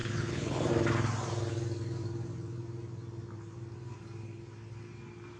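A motor vehicle engine passing by, growing louder to a peak about a second in and then fading away.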